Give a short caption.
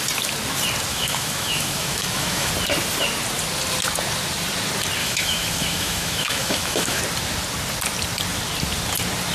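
Skinned field mice handled on a stainless steel tray.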